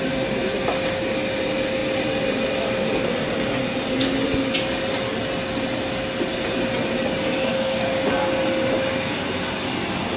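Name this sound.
machine hum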